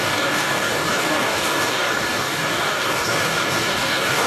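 Motorised automatic coir-spinning machines running: a steady mechanical whir with a faint high hum.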